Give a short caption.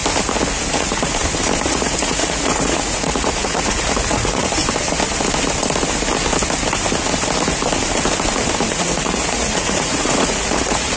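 Gentle, steady rain falling on trees and a lawn, a dense patter of fine drop ticks.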